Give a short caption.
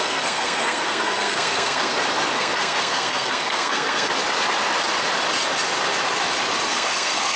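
Norfolk Southern manifest freight train rolling past: a steady rumble of covered hoppers, tank cars and boxcars on the rails, with rhythmic clacking over the rail joints and high thin squeals from the wheels coming and going.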